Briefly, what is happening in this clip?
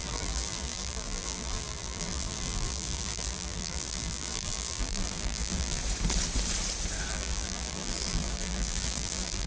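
A steady hiss of rain.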